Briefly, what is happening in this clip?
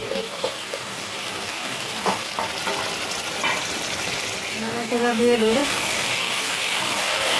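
Spiced meat curry sizzling in an open steel kadai while a metal spatula stirs it, with a few clicks and scrapes of the spatula against the pan.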